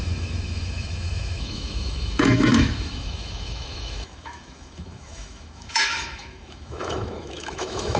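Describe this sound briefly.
Water sloshing and splashing as hands swish pomegranate seeds around in a plastic basin of water to rinse them.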